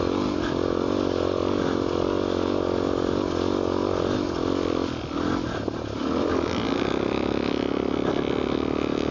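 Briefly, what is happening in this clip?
Dual-sport motorcycle engine running under steady throttle while riding through sand.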